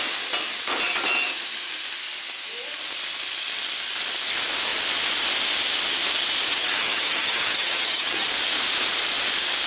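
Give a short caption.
Boiled ghetkol leaves frying in a steel wok: a loud, steady sizzling hiss.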